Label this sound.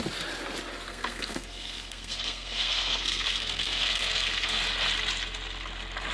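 footsteps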